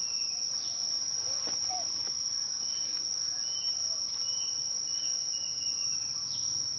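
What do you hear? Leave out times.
Outdoor insect chorus: one insect's steady high-pitched buzz running without a break.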